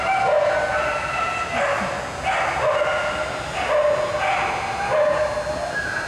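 A dog barking over and over in short, pitched barks, about two or three a second.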